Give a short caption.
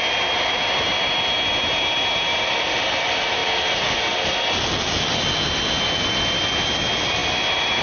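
Circular saw cutting at an angle across a pressure-treated board.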